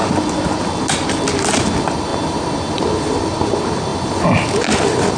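Scattered rustling and crackling of boots and a deer carcass being handled and shifted on dry forest floor litter, with a single sharper knock about five seconds in.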